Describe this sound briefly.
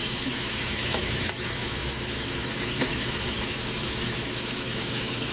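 Chicken pieces sizzling steadily in hot oil in a nonstick pan as they brown, with ginger, garlic and onion. A spatula stirs them now and then, giving a few light ticks.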